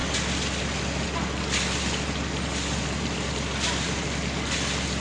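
Steady low hum, as of a motor running, under wind noise on the microphone.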